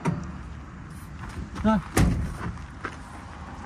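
Rear door of a Transit van swung shut with one loud bang about two seconds in, with a few lighter clicks of the handle and latch before it.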